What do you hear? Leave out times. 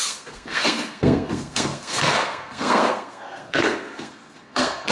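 Hammer knocking a block against the edge of click-together waterproof vinyl floor planks to drive the joints tight: a few scattered knocks.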